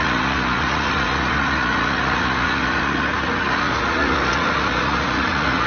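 Steady background hum with faint low droning tones and no distinct events.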